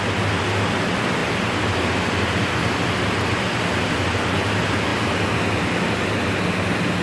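Steady, loud mechanical noise of slaughterhouse machinery, with a constant low hum running underneath.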